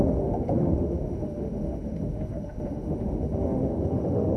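Wind buffeting the microphone in a steady low rumble, with choppy water lapping against the kayak.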